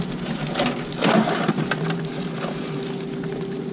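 A few light clinks and knocks as the drum smoker's metal hanging rods and hooks are handled at the open drum, the loudest about a second in. A faint steady hum follows in the second half.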